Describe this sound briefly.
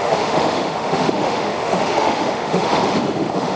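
A container freight train hauled by an EH500 electric locomotive passes at speed.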